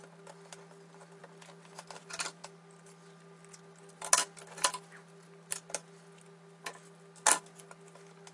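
Scattered sharp clicks and taps from small plastic model parts and hand tools being handled on a cutting mat, about eight in all, the loudest near the end, over a steady low hum.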